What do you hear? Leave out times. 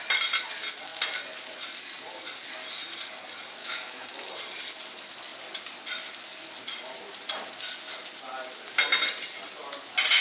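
Food sizzling steadily on a teppanyaki griddle.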